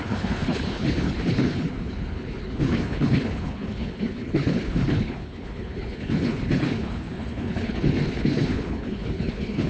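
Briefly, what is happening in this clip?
Trash cars of a Norfolk Southern freight train rolling past at speed: a steady rumble and clatter of steel wheels on the rails, with frequent clicks over the joints.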